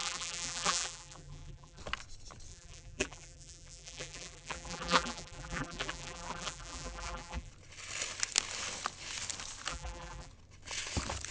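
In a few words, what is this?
gym chalk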